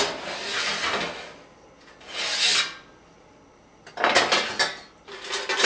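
Metal bake sheet scraping along the side guides of a toaster oven as it is slid in and out. There is a long scrape of about two seconds, a shorter one, a brief pause, then more scraping and clatter of the sheet near the end.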